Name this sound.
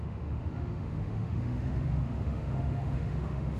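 traffic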